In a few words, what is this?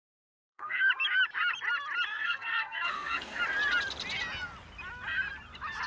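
bird flock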